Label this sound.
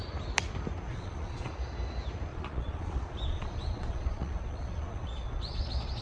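birds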